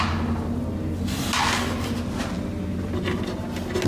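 Hands handling the cedar seat slats of an Adirondack chair while fitting wood plugs: a brief rustle about one and a half seconds in, and a single thud near the end.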